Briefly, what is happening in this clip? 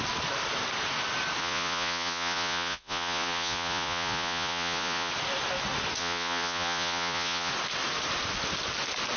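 Heavy downpour of rain hissing steadily on roofs and the balcony.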